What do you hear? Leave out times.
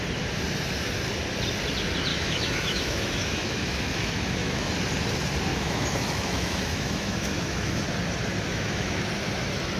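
Steady city street traffic noise, a continuous low rumble of cars and motorcycles on the road alongside.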